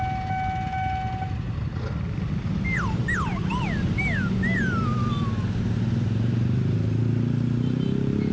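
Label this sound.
road traffic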